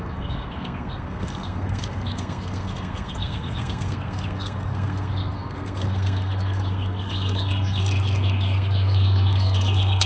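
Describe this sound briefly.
Birds chirping in short repeated trills over many small clicks from a squirrel eating seeds at a feeder.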